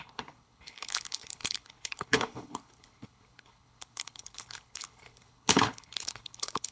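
Small plastic blind-bag wrapper being crinkled and torn open. It makes a run of crackles and clicks, with two louder rips about two and five and a half seconds in.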